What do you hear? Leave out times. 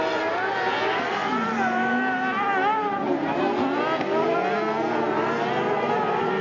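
Several carcross buggies racing on a dirt track. Their high-revving motorcycle engines climb and fall in pitch over and over as the drivers shift and slide through the corners.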